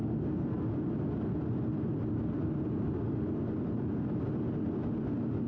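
Cabin noise of a Boeing 737-400 during its takeoff roll. Its CFM56-3 turbofan engines run steadily at high power, with a deep, even rumble heard from inside the cabin over the wing.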